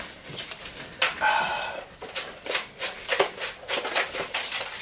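Paper bags rustling and crinkling, with a run of light clicks and taps as things are handled on the table, and a brief voice sound about a second in.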